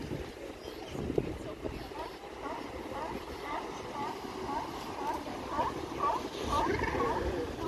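California sea lions barking in bouts of short, repeated calls, a few a second, over the steady wash of surf breaking on the rocks.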